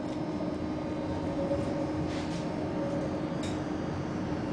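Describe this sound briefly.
Tram running between stops, heard from inside the car.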